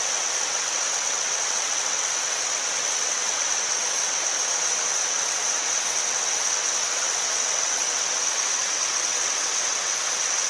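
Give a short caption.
Oil sizzling on a flat stone heated over a wood fire: a steady hiss, with a steady high-pitched whine above it.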